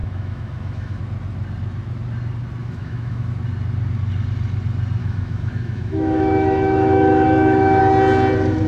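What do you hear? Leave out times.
CN freight train's lead diesel locomotive approaching a grade crossing and blowing its multi-tone air horn in the crossing pattern: two long blasts, a short one.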